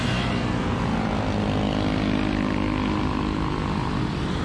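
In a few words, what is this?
motorcycles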